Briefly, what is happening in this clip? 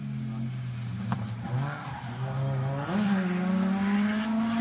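MG Metro 6R4 rally car's three-litre V6 engine revving hard, its pitch climbing in repeated sweeps and dropping back at each lift-off or gear change as the car accelerates and brakes through tight turns.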